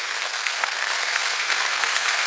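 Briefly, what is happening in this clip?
Audience applauding steadily, a dense clatter of many hands clapping in a hall.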